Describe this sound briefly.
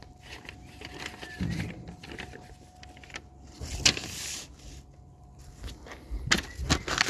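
Handling noises around a Kymco Agility 50 scooter's seat.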